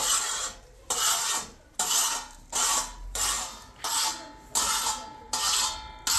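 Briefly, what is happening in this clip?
Metal spatula scraping and turning wheat grains across a hot metal griddle as they dry-roast, a rasping sweep with the grains hissing against the metal.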